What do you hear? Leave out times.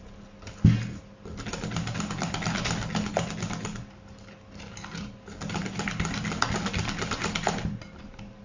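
Wire balloon whisk beating a thick flour-and-cornstarch cake batter in a glass bowl.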